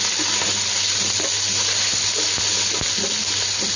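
Browned onions and ginger paste sizzling in hot oil in a non-stick pan, with a spatula stirring and a few sharp taps and scrapes against the pan.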